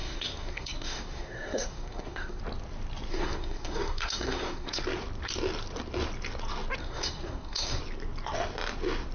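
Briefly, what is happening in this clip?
Close-up mukbang eating sounds: two people chewing and lip-smacking on rice and fried chicken gizzard eaten by hand, with many small irregular clicks.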